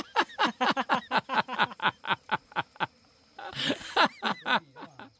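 A person laughing hard in a quick run of short, falling 'ha' sounds for about three seconds, then a breathier burst of laughter a little later.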